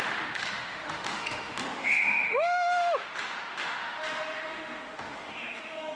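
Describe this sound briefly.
Ball hockey play in a gymnasium: plastic sticks clacking on the ball and floor, with players calling out, all echoing in the hall.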